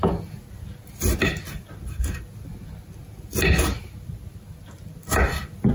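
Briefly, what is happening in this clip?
Kitchen knife cutting cherry tomatoes in half on a wooden chopping board.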